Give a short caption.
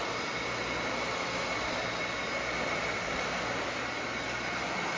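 Dyson Ball Animal upright vacuum cleaner running steadily over carpet: a constant rush of air with a steady high motor whine.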